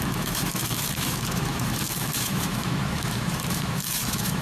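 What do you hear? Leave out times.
A fork cutting into crisp, freshly fried breadcrumb-coated rolls.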